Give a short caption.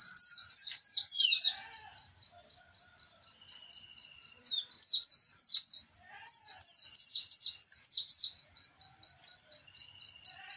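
Caged songbirds singing: an almost unbroken stream of fast, high-pitched trills and chattering phrases.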